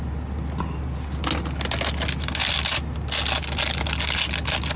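A shiny blind-box bag being torn open and crinkled by hand: a run of crackling and rustling that starts about one and a half seconds in and is loudest near the middle.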